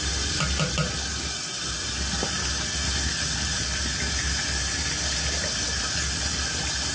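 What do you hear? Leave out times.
Bathroom sink tap running steadily into the basin.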